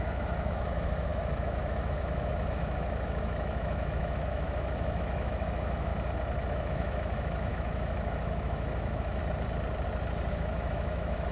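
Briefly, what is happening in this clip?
Tractor's diesel engine running at a steady speed, driving a threshing machine as harvested crop is fed into it; an even, unbroken engine-and-thresher drone.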